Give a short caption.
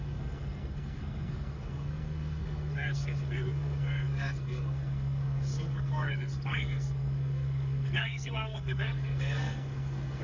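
Lexus RC's engine droning steadily at freeway cruise with road rumble, heard from inside the cabin.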